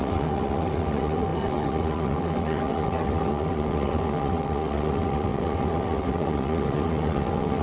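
Steady road and engine noise of a vehicle travelling at highway speed, with a constant hum.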